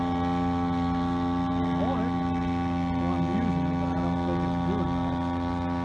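Engine of a full-size radio-controlled Demoiselle monoplane replica in flight, a steady drone that holds one pitch.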